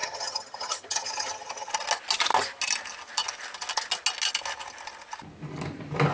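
Screwdriver working small screws out of a DVD receiver's sheet-metal case: a scatter of light metallic clicks and ticks, the sharpest about two seconds in.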